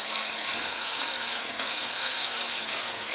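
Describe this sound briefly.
Electric drill spinning a valve in a pit-bike cylinder head to lap it with grinding paste.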